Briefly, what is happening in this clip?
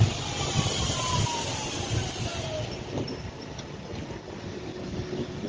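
Red DB Regio electric multiple unit running in past the platform: wheel and running-gear rumble under an electric motor whine that falls steadily in pitch as the train slows.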